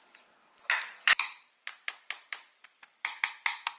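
Pieces of candied sweet potato (bbaseu) with a hardened sugar coating being tapped and moved with chopsticks and tongs on a glass tray, giving a run of sharp, hard clicks and knocks that come faster near the end.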